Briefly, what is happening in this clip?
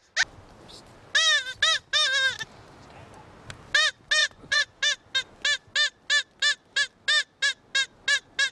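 Hand-blown 'super squawker' predator call sounded in runs of loud, harsh squawks with short pauses between runs.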